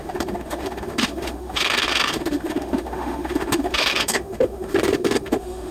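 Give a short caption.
A spoon scraping and stirring grape pulp in a sieve over a metal pot.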